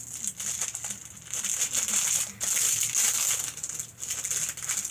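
A packaged muffin's wrapper crinkling as it is pulled open by hand, in irregular bursts that are loudest about two and a half to three and a half seconds in.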